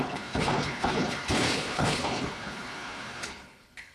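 Pro-Cut on-car brake lathe running on a wrongly mounted hub adapter, with loud metallic rattling and irregular clunks and grinding that die away near the end. The adapter's guide pin is not seated in the nose-cone guide hole, leaving a gap, so the lathe's mounting surface is knocking and being gouged.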